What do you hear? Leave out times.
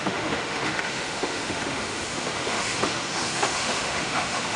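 Narrow-gauge passenger train rolling along, its cars clattering and rattling steadily over the rails.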